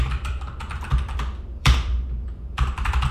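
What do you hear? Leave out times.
Typing on a computer keyboard: a run of keystrokes entering text.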